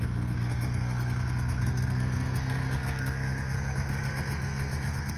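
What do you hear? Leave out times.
1981 Yamaha SS 440 snowmobile's two-stroke engine idling steadily at about 2,000 rpm, running well.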